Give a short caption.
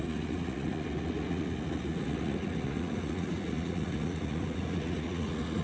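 Diesel engine of a Kubota combine harvester running steadily at a constant speed, a continuous loud mechanical drone.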